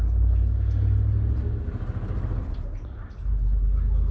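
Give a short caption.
Wind buffeting the microphone.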